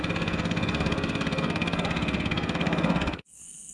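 Small boat engine running steadily with a rapid, even beat. It cuts off suddenly near the end.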